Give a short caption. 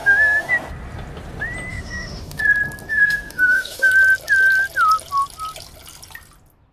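A man whistling a tune: a run of short held notes with little slides between them.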